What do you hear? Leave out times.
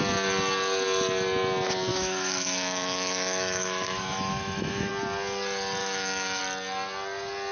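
Saito 82 four-stroke glow engine of a radio-controlled Super Decathlon model plane in flight, driving a 13x6 propeller. Its pitch rises and falls repeatedly as the plane manoeuvres overhead.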